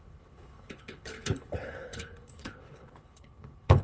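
Sharp plastic clicks and taps of a refrigerator defrost thermostat's wire connector and clip being worked loose by hand, with a louder knock near the end.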